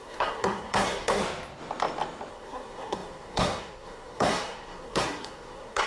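Chef's knife blade striking the shell of a boiled lobster on a cutting board, cracking it open: about ten sharp knocks at irregular spacing.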